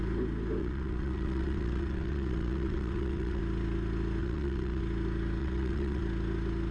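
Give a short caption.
Drain jetting machine's engine running steadily at a constant speed, driving the high-pressure pump while the drain is jetted.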